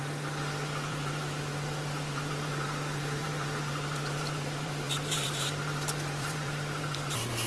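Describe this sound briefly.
Handheld hair dryer running steadily with a motor hum and a rush of air.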